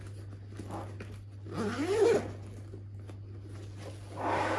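Zipper of a Cabin Max backpack's main compartment being pulled open around the bag, in two runs: a short one about one and a half seconds in and a longer one near the end.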